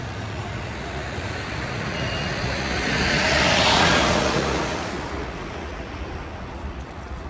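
Street traffic: a vehicle drives past close by, its tyre and road noise swelling to a peak around the middle and fading again, over a steady low engine hum.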